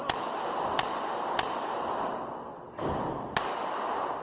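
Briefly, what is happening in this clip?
Rapid strings of shots from a competition pistol, an STI 2011, about two dozen in all, echoing hard off the concrete walls of an indoor range.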